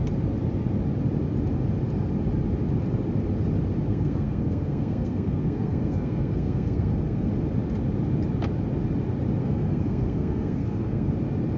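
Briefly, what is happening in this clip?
Steady low drone inside an airliner cabin in flight: engine and airflow noise, with a faint steady hum on top.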